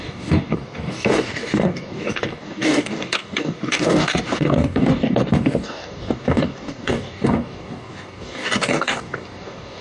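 Cutting-board seat platform being handled and fitted into place under a kayak seat: an irregular string of knocks, thuds and scrapes.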